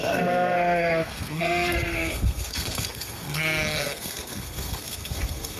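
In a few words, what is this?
sheep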